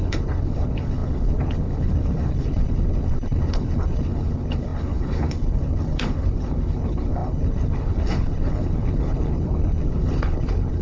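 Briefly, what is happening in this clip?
Wind buffeting the microphone: a loud, steady low rumble, with scattered faint clicks.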